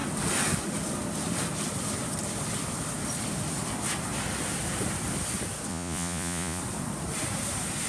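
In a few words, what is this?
fire hose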